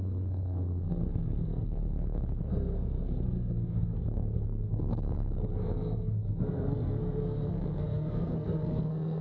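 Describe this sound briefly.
Nissan 240SX race car engine heard from the onboard camera, its pitch rising and falling with throttle and gear changes for the first part.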